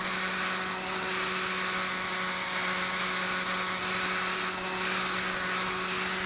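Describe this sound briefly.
Radio-controlled model airplane's motor and propeller heard from the camera on board.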